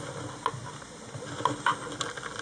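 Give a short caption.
A camera's built-in zoom motor whirring as the lens zooms in, in uneven spells, with a few sharp clicks between them.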